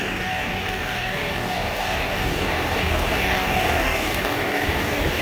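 John Deere 3046R compact tractor's three-cylinder diesel engine running steadily close by, a little louder in the second half.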